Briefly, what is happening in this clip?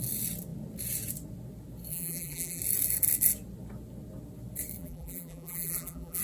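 Above the Tie Atlas H2 safety razor scraping through a long beard's growth in a run of short strokes.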